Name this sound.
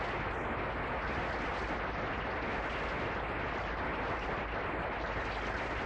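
applause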